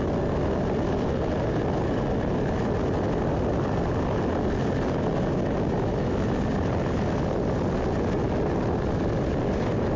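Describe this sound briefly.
Steady road and engine noise from a moving car, heard from inside the cabin.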